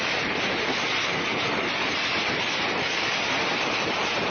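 Heavy hailstorm: hailstones pelting down hard and without pause, a loud, steady, dense clatter of countless small impacts.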